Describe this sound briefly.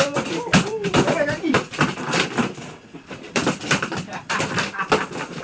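Voices on a small fishing boat.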